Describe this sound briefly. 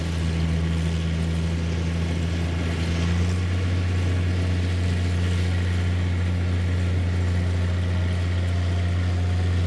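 Farm tractor engine running steadily as it mows grass.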